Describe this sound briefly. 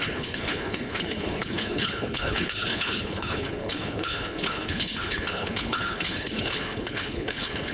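Several farriers' hammers striking horseshoes on steel anvils at once.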